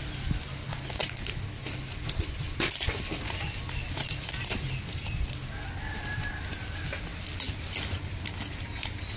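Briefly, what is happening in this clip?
Dry bamboo leaves crinkling and tearing in irregular crackles and snaps as a baby monkey pulls at them.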